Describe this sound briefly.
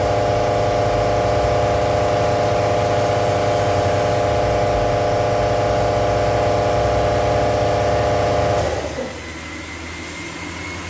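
Honda S2000's four-cylinder engine running on a freshly installed Haltech plug-and-play ECU and its base map.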